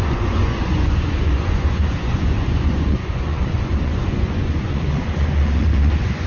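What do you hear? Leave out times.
Road traffic: a steady rumble of cars going by on a multi-lane road.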